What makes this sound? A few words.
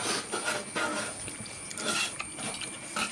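coughing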